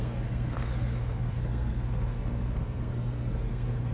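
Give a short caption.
Steady low background hum.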